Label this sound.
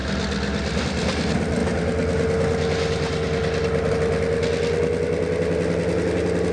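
passenger train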